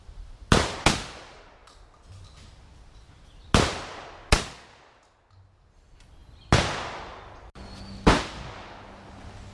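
Shotgun shots at clay targets: six sharp shots, mostly in quick pairs a few seconds apart, each one ringing off briefly.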